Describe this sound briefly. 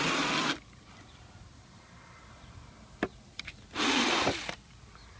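Cordless drill spinning a hole saw through vinyl siding.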